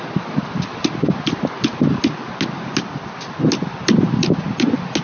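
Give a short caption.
A long-handled tamping tool with a square foot striking a plastic court line again and again, pressing it down into a track cut in the wet clay court surface.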